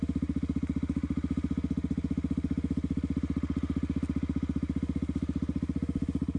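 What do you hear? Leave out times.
Honda XR250 Tornado's air-cooled single-cylinder four-stroke engine running steadily at low throttle as the motorcycle is ridden slowly along a dirt trail.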